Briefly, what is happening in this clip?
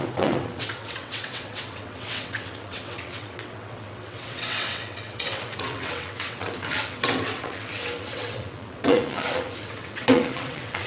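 Irregular clatter of metal kitchen utensils knocking against cookware, with scattered knocks.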